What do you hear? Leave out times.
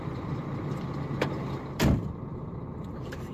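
KAMAZ truck's diesel engine idling steadily, heard from inside the cab, left running to build up air pressure.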